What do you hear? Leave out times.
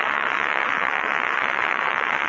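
Studio audience applauding steadily, heard on a 1952 radio transcription.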